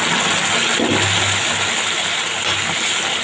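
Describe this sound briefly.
Boiled horse gram dal poured into a hot iron kadhai of fried masala.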